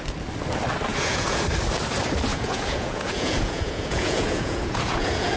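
Rustling of spruce branches and undergrowth, with footsteps on the forest floor, as a person pushes out from under the trees carrying a clump of freshly pulled moss. It starts faint and grows louder about half a second in, in uneven bursts.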